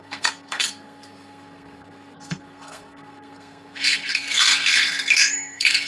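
A few light knocks as metal parts are handled and set down on the bench. Then, for about two and a half seconds near the end, small steel screws clink and rattle as fingers rummage through a small plastic tray of hardware.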